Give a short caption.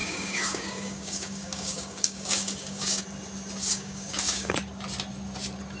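ATM cash dispenser and printer mechanism working through a withdrawal.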